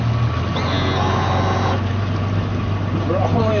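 Yamaha 200 outboard motor running at low speed as the boat is manoeuvred, a steady low hum whose note drops slightly about half a second in.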